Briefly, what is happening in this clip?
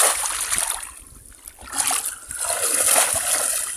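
Shallow floodwater splashing and sloshing as bamboo cone fish traps are plunged into it and people wade through it. The sound comes in several surges.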